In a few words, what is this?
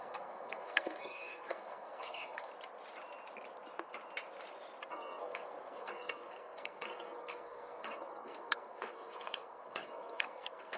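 floor jack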